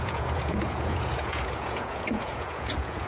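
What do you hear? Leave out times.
Footsteps on a wooden boardwalk: dogs' paws and claws and a person's steps knocking and clicking irregularly on the boards.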